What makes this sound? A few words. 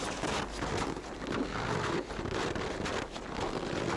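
footsteps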